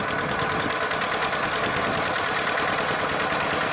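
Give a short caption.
Kubota RT120 walk-behind tractor's single-cylinder diesel engine running steadily under load, with a rapid, even chugging beat, as its steel cage wheels pull it through flooded paddy mud.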